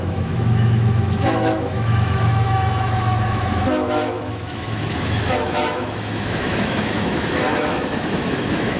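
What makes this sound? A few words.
freight train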